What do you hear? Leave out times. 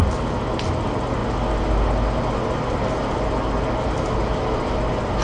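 Scattered light thumps and clicks as a kitten climbs and jumps about a carpeted cat tree, over a steady low room hum.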